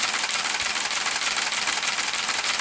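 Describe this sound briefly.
Homemade Otis Carr-style flying saucer model running, its rotor spinning against a brush commutator: a steady, rapid mechanical clatter and rattle.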